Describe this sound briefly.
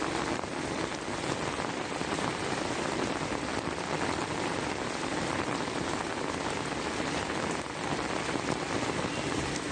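Heavy rain falling steadily, a dense even hiss with the taps of individual drops landing close by.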